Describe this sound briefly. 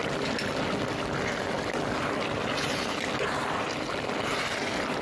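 Thick chicken curry bubbling and sizzling in a pan as a spatula stirs it, with a few knocks of the spatula against the pan.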